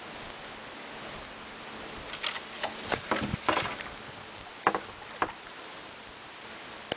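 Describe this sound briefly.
A steady, high-pitched insect chorus.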